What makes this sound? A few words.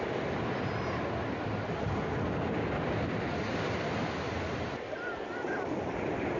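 ocean waves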